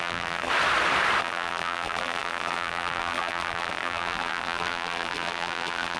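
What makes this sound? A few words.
stream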